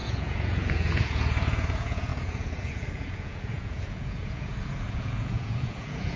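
Road traffic: cars and scooters running past, a steady low rumble that swells briefly about a second in.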